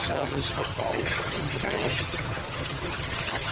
monheim, rheindeich, sonntagsspaziergänger
konversationen flanierender sonntagsspaziergänger
project: :resonanzen - neanderland soundmap nrw: social ambiences/ listen to the people - in & outdoor nearfield recordings